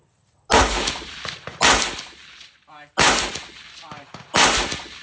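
Four rifle shots from a Polish Tantal, an AK-74-pattern rifle, fired slowly and evenly about a second and a quarter apart. Each shot has a short echoing tail.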